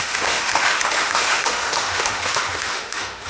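Audience applauding: a dense patter of many hands clapping that starts at once and dies away near the end.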